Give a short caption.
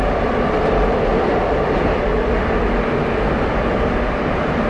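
Moscow metro 81-740.1 Rusich train running through a tunnel, heard from inside the car: a steady rumble of wheels on rails with a steady whine that drifts slightly in pitch.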